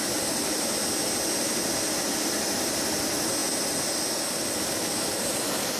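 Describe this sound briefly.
Small PST Jets gas-turbine power generator (a miniature turboshaft engine driving an electric generator) running steadily: a loud, even jet rush with a thin high whine over it.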